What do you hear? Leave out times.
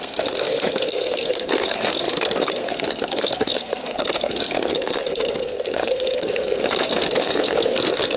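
Mountain bike riding over a rocky dirt trail: a steady, loud clatter and rattle of the bike and its tyres jolting over stones.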